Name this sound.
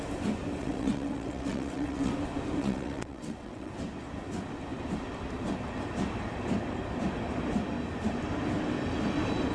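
steam locomotive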